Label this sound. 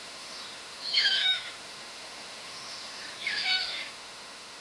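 bird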